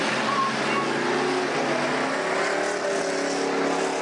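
Speedway sedans racing on a dirt track: several car engines running hard over a steady noise, with a fresh engine note coming in about two and a half seconds in.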